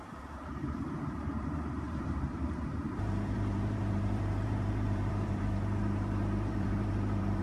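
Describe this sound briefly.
Small boat's two-stroke outboard motor running steadily under way, over wind and water noise.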